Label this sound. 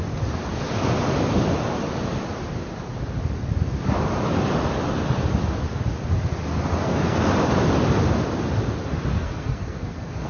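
sea waves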